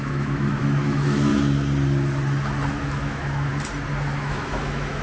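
A motor vehicle's engine running close by in street traffic, a steady hum that swells for a couple of seconds and then eases. A short sharp click about three and a half seconds in.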